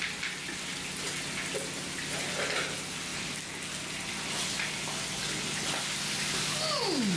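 Seasoned chicken thighs frying in hot oil in a pan: a steady sizzle with crackling spatters of oil, getting louder near the end. A short falling tone is heard about three quarters of the way through.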